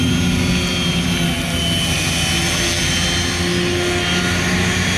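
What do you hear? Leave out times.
Aeroworks Su-31 radio-controlled aerobatic model plane flying overhead, its motor and propeller making a steady whine.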